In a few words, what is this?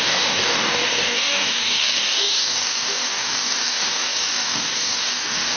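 hiss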